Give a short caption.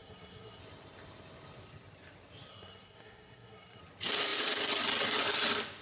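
Oil-flushing equipment at work on a Cummins QST30 generator engine: a low, steady machine rumble.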